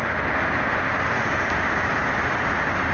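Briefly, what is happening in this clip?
Steady, loud rush of air in a paint spray booth with its ventilation fans running.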